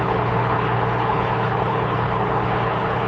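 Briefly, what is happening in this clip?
Steady, loud drone of shipboard machinery: a constant low hum with a few steady higher tones over it, holding even.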